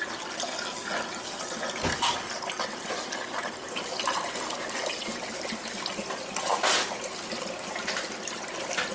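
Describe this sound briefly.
Wort being poured from a stainless steel brew pot through a plastic strainer and funnel into a glass carboy, splashing and trickling steadily. A few sharp knocks break in.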